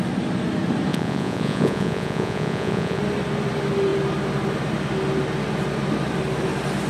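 Large mining haul truck's diesel engine and drivetrain running steadily while driving, heard from inside the cab as a constant low drone. A faint whine holds for a few seconds in the middle.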